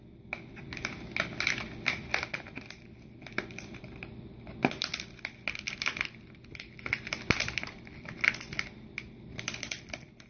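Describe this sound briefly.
Foil-lined chip bag crinkling and rustling in irregular bursts as a kitten noses and paws at it.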